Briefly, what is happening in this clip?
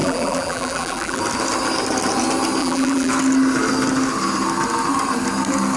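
Small electric motor of an HO-scale model tram whirring steadily as the tram runs along the track.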